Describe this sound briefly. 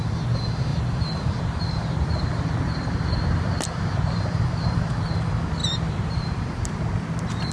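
Outdoor ambience.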